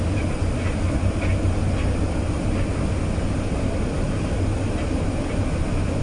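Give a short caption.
Steady engine and road rumble heard inside a moving bus at highway speed.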